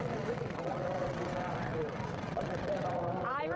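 A person yelling long, drawn-out cries that climb into a high shout near the end, over the steady running of go-kart engines on the dirt track.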